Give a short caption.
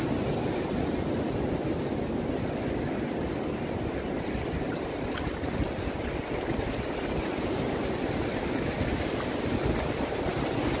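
Ocean surf washing over a shallow sandy beach, with a low wind rumble on the microphone.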